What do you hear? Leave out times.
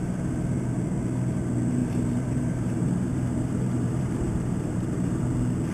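Boat motor running at a steady speed, an even engine drone over a rushing hiss of wind and water as the boat travels.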